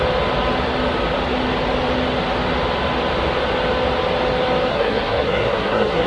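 Diesel locomotives of a BNSF freight train running steadily: a constant engine hum over a loud rumble, with no change in pitch.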